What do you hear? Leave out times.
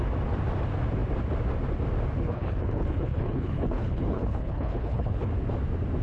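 Alfa Romeo Spider driving, heard from an onboard camera.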